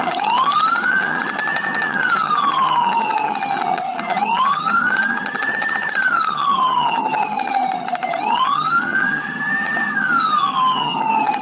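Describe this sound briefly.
Ambulance siren wailing, heard from inside the cab.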